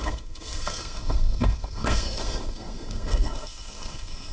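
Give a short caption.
Traxxas TRX-4M micro RC rock crawler climbing foam rocks.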